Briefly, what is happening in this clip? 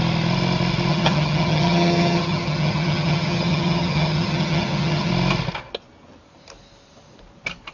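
Motorcycle engine running steadily at low revs as the bike rolls to a stop.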